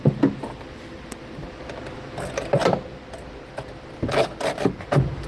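Several sharp knocks and rattling clatters of objects being handled, in bunches: a few at the start, the loudest about two and a half seconds in, and more near the end, over a faint steady hum.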